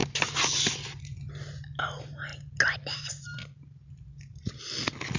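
Close handling noise of packaged blankets being rummaged and shifted on a store shelf: irregular crinkling and rustling with a few sharp clicks, the sharpest about a third of half a second in, over a steady low hum.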